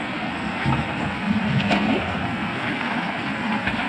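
Shallow rocky river flowing steadily, with a few light splashes from someone wading through the water.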